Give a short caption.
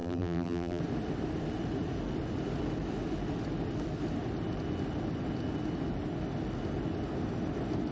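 Boeing 737-500's CFM56 turbofans at takeoff power, heard inside the cabin over the wing during the takeoff roll: a loud, steady, deep roar with a faint high whine on top.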